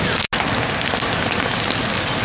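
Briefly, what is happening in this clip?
Open fire of burning branches and brush crackling, with sharp irregular snaps and pops over a steady hiss.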